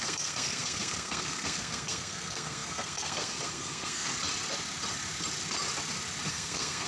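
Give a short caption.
Passenger coaches rolling past behind an ALCO diesel locomotive.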